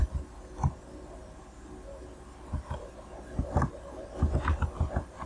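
Keys tapped on a computer keyboard while a password is typed: a few separate taps, a pause of about two seconds, then a denser run of taps and clicks about two and a half seconds in.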